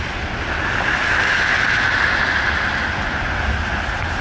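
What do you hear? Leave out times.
City traffic on a rain-wet street.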